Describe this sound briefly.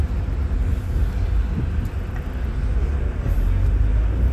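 Car being driven, heard from inside the cabin.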